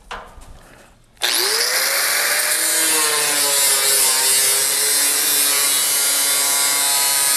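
Handheld angle grinder starting about one and a half seconds in, its whine rising as the wheel spins up, then cutting through the sheet steel of a classic truck cab's rear panel, the pitch wavering as it cuts.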